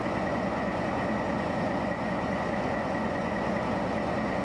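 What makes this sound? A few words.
diesel locomotive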